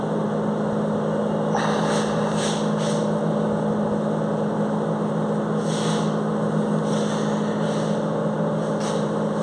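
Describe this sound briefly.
Steady low mechanical hum with a constant pitch, and a few faint brief sounds over it.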